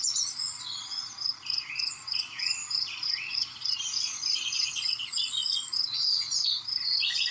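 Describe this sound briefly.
Several songbirds chirping and singing in short, overlapping phrases.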